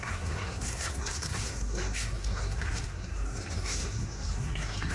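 A puppy eating wet cooked vegetables and rice from a stainless steel bowl, chewing with many scattered short clicks as its mouth and the food knock against the bowl.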